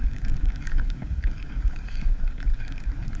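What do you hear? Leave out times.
Wind buffeting the microphone of a skier on a downhill run, a steady low rumble, with the skis sliding over packed snow.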